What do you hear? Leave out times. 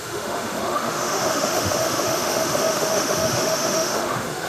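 Metal lathe cutting a screw thread on a steel hydraulic cylinder rod in repeated passes.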